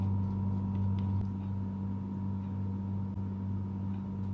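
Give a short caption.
Steady low electrical hum of a kitchen appliance, with a few faint taps and scrapes of a silicone spatula on a glass mixing bowl as thick brownie batter is scraped out.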